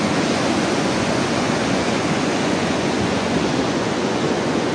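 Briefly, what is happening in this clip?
Steady, unbroken rush of water pouring over a curved stone dam from a lake: an artificial waterfall heard close by.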